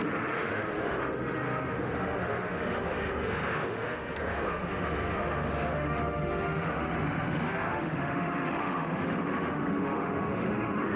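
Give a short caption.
Airbus H145 helicopter flying past close by: the steady drone of its main rotor and twin turbine engines, with its ducted Fenestron tail rotor.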